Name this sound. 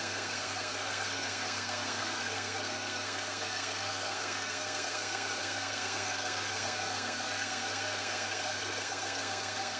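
lathe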